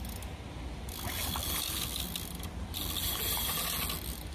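Fishing reel running with a fast mechanical ratcheting while a hooked fish fights on the line. It starts about a second in, breaks off briefly near the middle, then carries on and eases near the end.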